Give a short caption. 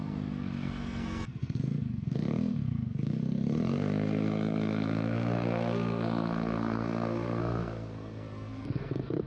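Honda Beat automatic scooter's stock engine breathing through an aftermarket racing exhaust: the exhaust note rising and falling with the throttle.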